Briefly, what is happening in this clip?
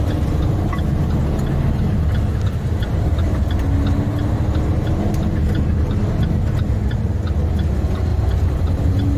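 International semi-tractor's MaxxForce diesel engine heard from inside the cab as the truck pulls away and accelerates.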